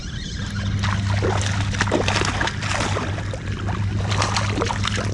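Water splashing and trickling in short, irregular bursts and drips, over a steady low hum.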